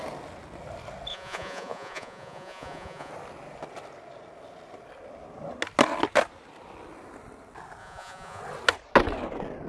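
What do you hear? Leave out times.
Skateboard wheels rolling over concrete, with loud, sharp cracks of the board popping and landing several times, some in quick pairs.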